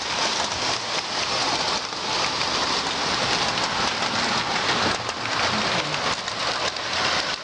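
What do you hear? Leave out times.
O scale two-rail model trains running close by: a steady, rain-like hiss of metal wheels rolling on the rails, with a faint motor whine at times.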